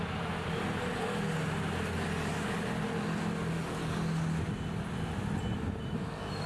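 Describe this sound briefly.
Busy street traffic, with motor scooters and cars passing as an electric city bus pulls away through the junction.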